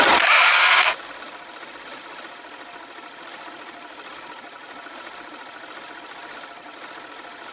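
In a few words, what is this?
machine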